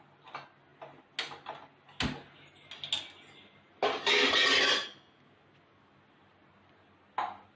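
Stainless-steel pans clinking and clattering on a gas stovetop as a small saucepan is handled and set on a burner: a run of sharp clinks, then a louder rattle lasting about a second just before halfway, and a few scattered knocks after.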